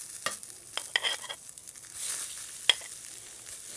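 Raw pork breakfast sausage links sizzling in a hot cast-iron skillet as they are laid in. The steady hiss swells about halfway through, and the metal tongs click sharply against the pan several times.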